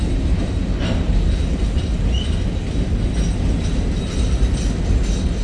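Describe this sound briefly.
Freight cars of a long Norfolk Southern manifest train rolling past: a steady low rumble of steel wheels on rail, with occasional clanks.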